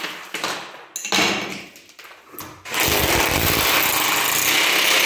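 Power tool running in bursts: it fades out at the start, gives a short burst about a second in, stops, then runs steadily from about two and a half seconds in.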